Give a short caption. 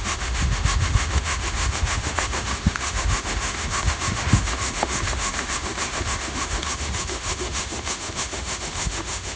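Hand saw cutting through a dead maple branch with steady back-and-forth strokes.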